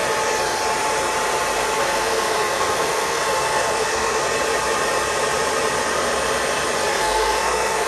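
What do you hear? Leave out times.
Hand-held hair dryer blowing steadily on wet acrylic pour paint, a continuous rush of air with a thin steady whine running through it. The rush swells briefly a few times as the dryer is moved about.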